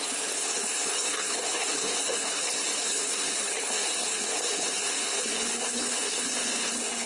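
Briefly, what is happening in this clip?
Kitchen tap spraying water into a stainless steel bowl in a sink while a plastic brush scrubs abalone shells.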